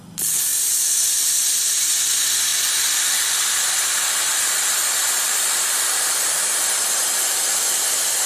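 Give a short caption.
Handheld 1000 W fiber laser welder welding 5 mm stainless steel.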